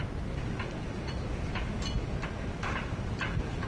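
Light, irregular clicks and taps of glassware and bar tools handled at a bar counter, about seven over a few seconds, the loudest just before three seconds in.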